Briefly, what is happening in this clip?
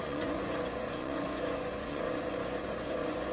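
A few clicks and knocks.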